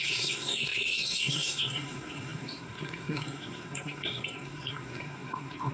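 Whole pomfret shallow-frying in hot oil, sizzling and crackling. The dense sizzle thins out about one and a half seconds in, leaving scattered pops and crackles.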